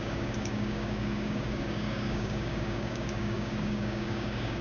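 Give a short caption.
Steady mechanical hum with an even hiss over it.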